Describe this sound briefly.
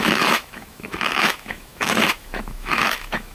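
A child chewing crunchy food close to the microphone.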